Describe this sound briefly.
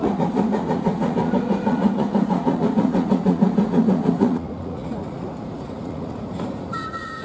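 Steam locomotive working a train, its exhaust chuffing in a steady rhythm that grows louder as it approaches.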